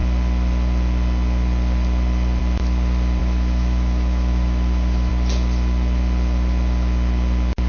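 Steady low electrical hum with a faint constant higher tone and hiss, typical of mains hum on the microphone line. A faint tick about halfway, and the sound cuts out for an instant near the end.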